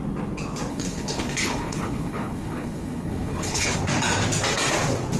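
Yellow Labrador retriever giving a couple of short whimpers about four and five seconds in, after a quieter stretch of faint clicks.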